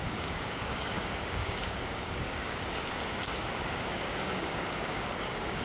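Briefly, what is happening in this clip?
Heavy rain falling in a downpour: a steady hiss with scattered sharp drop hits and a few dull low thumps.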